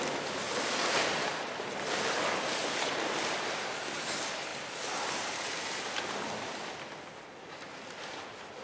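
Sheets of paper rustling and crinkling in rising and falling swells as a dancer moves in them, quieter near the end, with a sharp crackle just before it stops.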